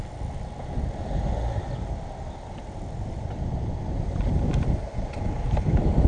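Wind buffeting a helmet-mounted camera's microphone while a mountain bike rolls along a tarmac road. The wind noise eases in the middle and builds again near the end, with a few faint ticks in the second half.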